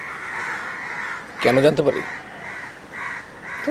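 Crows cawing over and over in the background, short calls following one another without a break, with a single spoken word about halfway through.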